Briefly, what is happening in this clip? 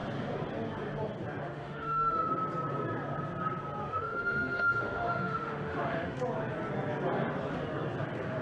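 Indistinct chatter of visitors in a busy exhibition hall.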